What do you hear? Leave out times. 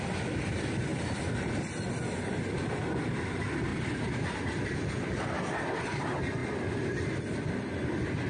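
Heavy loaded freight train of open gondola wagons rolling past close by: a steady, loud rumble and clatter of steel wheels on the rails.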